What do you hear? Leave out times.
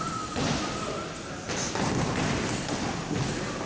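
Boxing gloves landing punches with irregular thuds during full-speed sparring, among shuffling footsteps on a hardwood floor.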